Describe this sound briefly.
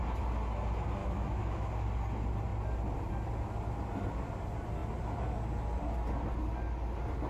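Electric commuter train of the Tobu Urban Park Line running at speed, heard from inside the passenger car: a steady rumble of wheels on rail with some clickety-clack.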